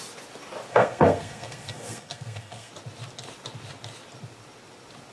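Two sharp knocks of tools and parts being handled on a workbench about a second in, then faint small ticks as a screwdriver tightens a hose clamp on an air hose over a barb fitting.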